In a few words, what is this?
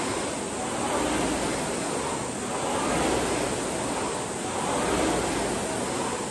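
rowing machine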